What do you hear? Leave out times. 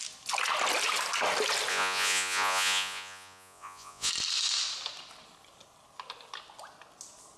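Water splashed by hand over an opened freshwater mussel.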